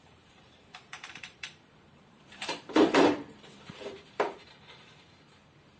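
Handling noises at a wooden worktable as a hot glue gun is used and a clothespin is glued on: a short run of light clicks, then a louder knock about three seconds in as the glue gun is set down on the table, followed by a few more clicks.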